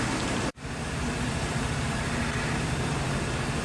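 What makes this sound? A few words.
background noise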